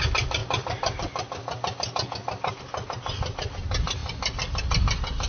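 A small vehicle engine running, with an even rapid ticking of about six to seven beats a second over a low rumble.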